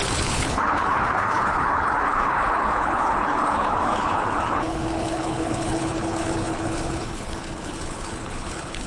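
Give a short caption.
Road traffic noise: a car going by on an asphalt road, a steady rush of tyre noise that changes abruptly several times.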